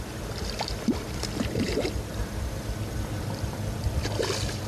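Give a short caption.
Water lapping and gurgling against the hull of a drifting kayak, with a few small splashes and knocks over a low rumble like wind on the microphone.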